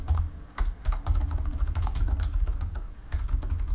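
Computer keyboard typing: a quick, steady run of keystrokes as a line of code is entered, with a brief pause a little after three seconds in.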